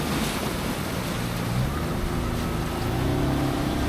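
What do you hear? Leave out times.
Small outboard motor on a jon boat running under way through choppy water, its low note wavering, with wind buffeting the microphone.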